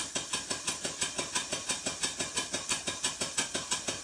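Stuart 5A model steam engine running on compressed air, giving an even run of sharp exhaust beats, about seven a second. Each beat carries a slight clunk from the slide valve, made louder by the soundboard the engine stands on.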